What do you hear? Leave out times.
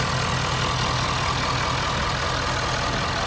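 2011 Ford F-250 Super Duty's engine idling steadily and smoothly, heard from in front of the open hood.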